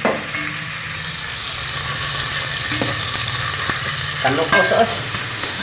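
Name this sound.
frying pot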